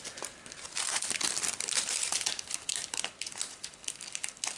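Small plastic bags and a sticker-label sheet crinkling and rustling as they are handled, in quick irregular crackles. There is a quieter spell a little past three seconds in.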